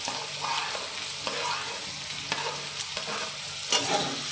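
Paneer cubes and vegetables sizzling in hot oil in a metal kadai, with a metal spatula scraping and stirring in several short strokes and a louder knock against the pan near the end.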